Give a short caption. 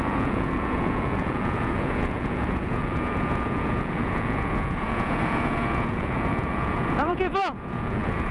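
Honda CB600F Hornet's inline-four engine running through an aftermarket Atalla 4x1 exhaust at highway cruising speed, under heavy wind rush on the rider-mounted microphone.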